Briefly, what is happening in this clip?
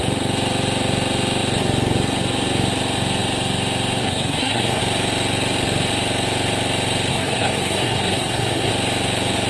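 Small engine of a homemade hydraulic log splitter running steadily while firewood is split, with a few faint knocks of wood.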